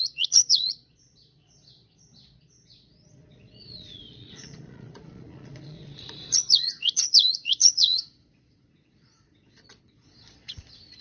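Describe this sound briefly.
Cinereous tit (gelatik batu) singing.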